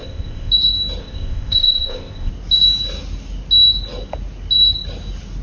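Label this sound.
UV disinfection trolley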